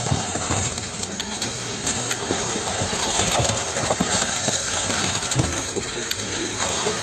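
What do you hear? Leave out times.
Concrete pump running steadily while concrete pours from its hose into a trench form.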